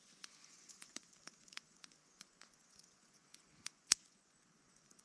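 Small wood fire of twigs and sticks crackling, with scattered sharp pops at irregular intervals and one louder snap about three and a half seconds in.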